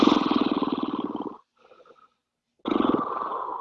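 A person breathing hard near the microphone: a long, rough, rasping exhale, a faint breath in, then a second rasping exhale about a second long near the end.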